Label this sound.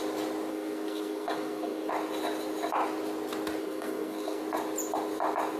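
cling film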